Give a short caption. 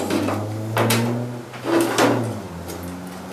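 Sheet-metal patch panel and an aluminium straight edge being handled and set against a truck bedside: several light metallic knocks and clanks, over a steady low hum.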